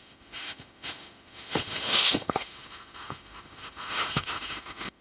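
Waxed linen thread drawn through the sewing holes in the folded paper of a handmade notebook, with rustling of the paper as it is handled. There are several rasping pulls: the loudest comes about two seconds in, and another longer stretch stops abruptly near the end.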